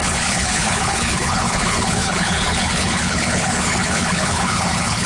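A steady low rumble with an even hiss above it, unchanging throughout.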